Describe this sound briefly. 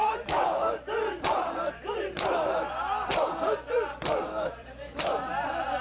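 Crowd of men performing matam.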